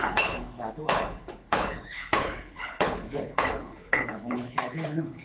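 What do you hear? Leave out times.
Hand hammers forging red-hot steel on an anvil.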